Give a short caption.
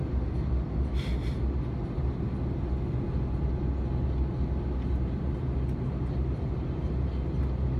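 Steady, low cabin roar of an Airbus A320neo's engines and airflow in the climb, heard from a passenger seat by the wing.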